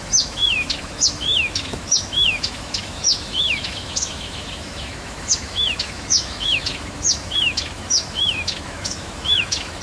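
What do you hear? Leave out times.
Blyth's reed warbler singing. First comes a long run of short, downward-slurred high notes, repeated steadily.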